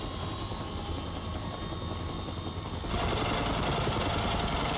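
Helicopter engine and rotor running in flight, first as a steady low drone inside the cockpit. About three seconds in it cuts to the helicopter heard from outside, louder and fuller.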